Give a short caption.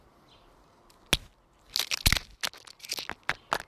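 Common starling pecking at a GoPro camera's plastic housing.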